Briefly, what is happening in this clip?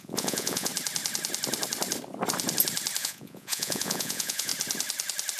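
CYMA AK-style electric airsoft rifle firing full-auto.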